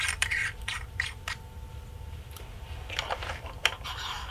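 Gloved hands handling a telescope's camera train while threading a 2-inch light pollution filter into it: short scrapes, clicks and rustles, in a cluster in the first second and a half and another about three seconds in.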